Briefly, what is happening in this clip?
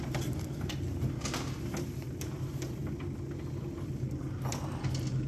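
Modified window-washer cable lift descending: a steady low mechanical hum, with occasional light clicks and knocks from the platform.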